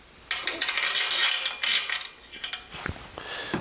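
Steel main-cap bolts clinking and rattling against the main bearing cap of a small-block Chevy as they are set into its bolt holes: a quick run of small metallic clicks lasting about two seconds. A single knock follows near the end.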